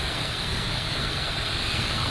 Zhonghua Rd., Magong City - Traffic Sound
Traffic Sound, In the side of the road